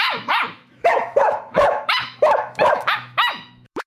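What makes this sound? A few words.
dog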